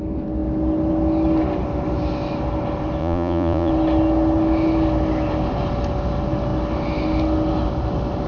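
Steady distant motor hum: one constant tone with a lower second tone that fades in and out several times, over a low rumble.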